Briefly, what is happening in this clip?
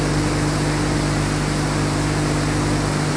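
Steady electrical hum with an even hiss and no other sound: the noise floor of an old film soundtrack, with no sound of the carving work.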